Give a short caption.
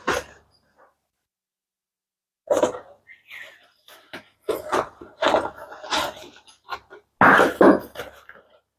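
A fabric backpack being handled and turned over: short rustles and scrapes of the material in scattered bursts, with pauses between.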